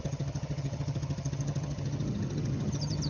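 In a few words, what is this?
engine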